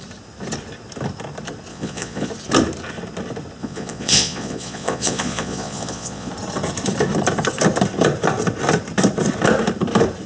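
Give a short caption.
Plastic clicks, knocks and rattles of hands handling a car's dashboard instrument-cluster bezel: harness connectors being plugged into it and the bezel being pressed and snapped into place.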